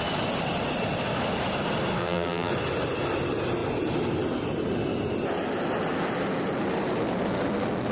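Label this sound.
jet engine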